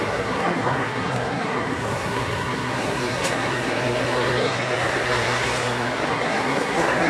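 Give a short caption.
Engines of slow-moving street traffic, a van and a box truck crawling along at low speed.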